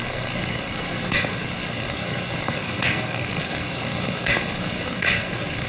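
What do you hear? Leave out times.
Electrical breakdown sparks snapping through transformer oil between high-voltage electrodes, set off by streaming metal filings. About seven sharp snaps come at irregular intervals over a faint steady hum and hiss.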